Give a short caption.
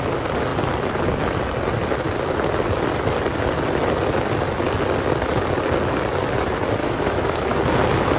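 Steady, dense rainfall.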